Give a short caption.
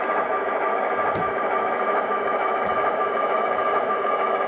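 HO scale model diesel locomotive shoving a cut of model boxcars: a steady hum with a few faint clicks as the wheels roll over the track, getting gradually louder as the train comes closer.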